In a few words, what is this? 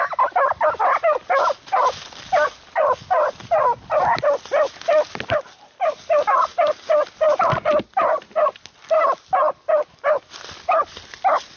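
beagle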